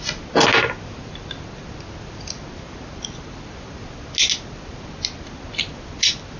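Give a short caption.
Blue plastic vape shell being pried and broken open with a small precision screwdriver: scattered sharp plastic clicks and snaps.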